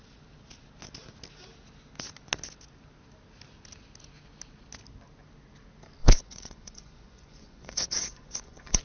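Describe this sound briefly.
Oil pastel scratching across a paper card in short bursts as small swirls are drawn.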